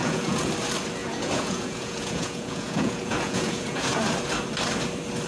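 Frozen food packages being handled and set on wire freezer shelves: a sharp knock at the start, then a few lighter knocks and plastic rustles. A faint steady hum runs underneath.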